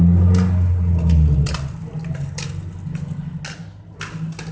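Inline skate wheels rolling on a concrete floor close by: a low rumble that is loudest in the first second and a half and then fades, with scattered clicks and knocks as the skates strike the ground during gliding strides.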